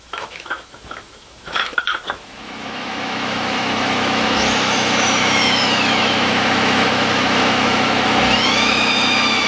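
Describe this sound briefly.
Power drill boring pin holes for 1-inch wooden dowels into a log handrail post. The motor whine drops and climbs in pitch several times as the bit bites and frees, over the steady hum of a portable generator. A few knocks come first.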